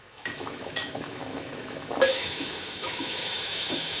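A few light clinks of a metal pot, then from about two seconds in a steady sizzle of desi ghee heating in the pot.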